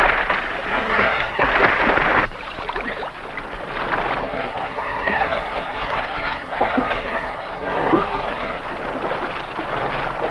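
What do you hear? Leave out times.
Water splashing from a man swimming across a river while pushing a small log raft.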